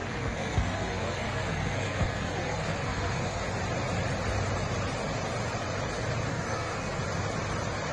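An engine running steadily with a low hum under a constant hiss, with a couple of faint knocks in the first few seconds.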